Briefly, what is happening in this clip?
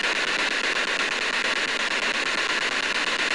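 P-SB7 spirit box scanning radio stations and played through a portable speaker.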